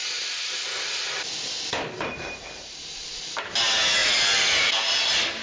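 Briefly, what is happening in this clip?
A steady, loud rushing hiss of air while the dust is cleaned out of a steel shower sump pan.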